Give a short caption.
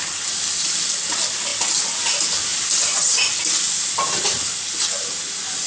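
Onions and freshly added ground spices sizzling in hot oil in a metal karahi. A metal spatula stirs and scrapes the pan in irregular strokes.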